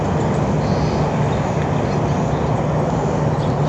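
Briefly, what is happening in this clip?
Canada geese calling now and then over steady outdoor background noise.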